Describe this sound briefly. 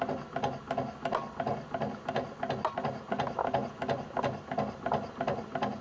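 A homemade model Stirling engine built from scrap parts, running steadily: its crank, connecting rods and pulley flywheel clatter in a fast, even mechanical rhythm.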